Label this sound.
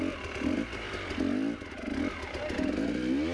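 dirt bike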